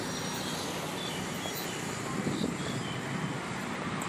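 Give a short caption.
Urban street traffic: a steady hum of passing road vehicles.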